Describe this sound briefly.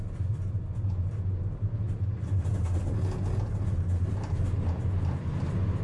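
Siemens Avenio tram running on its rails, heard from the driver's cab.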